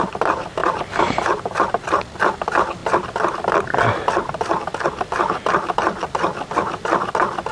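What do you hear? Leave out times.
Hands mixing wet egg and water into flour in a bowl to make pasta dough.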